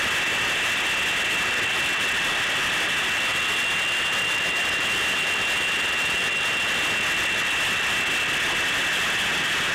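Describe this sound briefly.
Shark 450 radio-controlled model helicopter's motor and rotor heard from its own onboard camera: a loud, steady high whine over a rushing noise, holding almost the same pitch throughout.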